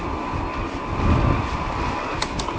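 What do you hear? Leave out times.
Electric mountain bike being ridden over a rough trail: uneven rumble of tyres and wind on the microphone, with a thin steady whine, likely from the motor.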